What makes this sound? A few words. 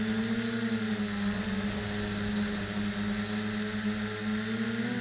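model aircraft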